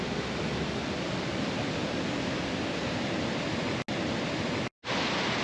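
Steady, loud rushing of the Iguazu Falls cascades, cut off for an instant twice near the end.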